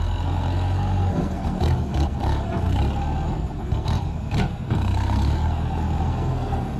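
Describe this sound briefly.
Farm tractor's diesel engine working under load as it pushes soil with a front dozer blade, its note rising and falling as the throttle and load change, with scattered knocks and clatter mixed in.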